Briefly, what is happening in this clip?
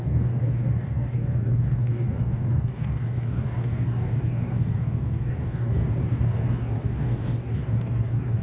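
Cabin noise inside a Renfe AVE high-speed train cruising at about 260 km/h: a steady low hum under a constant rushing sound.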